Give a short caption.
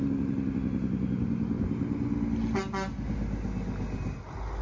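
Heavy trucks' diesel engine brakes (Jake brakes) running loud as the trucks slow on approach, heard in two separate passes.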